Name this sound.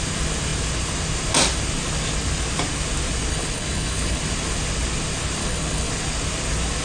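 mouse click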